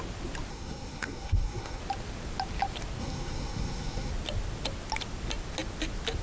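Sharp, dry clicks, irregular and scattered, several in quick succession in the middle, as fingertips touch and flick the spines of a saguaro cactus. A low rumble of wind on the microphone runs underneath.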